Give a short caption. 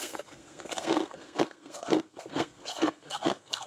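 Crunching and chewing of thin, brittle crisp sheets.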